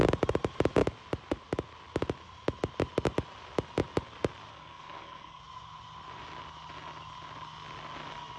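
Fireworks going off in a rapid, irregular string of about two dozen sharp bangs over roughly four and a half seconds, then stopping. Under them runs the steady whine of the drone's propellers.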